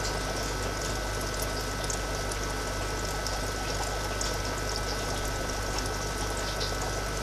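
Aquarium water trickling steadily over a low, constant hum, with faint tiny ticks scattered through it.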